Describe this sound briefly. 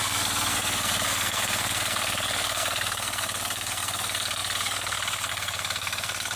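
Kisan Kraft KK-IC 400D power weeder's 9 hp diesel engine running steadily under load as its tines work the soil between cotton rows.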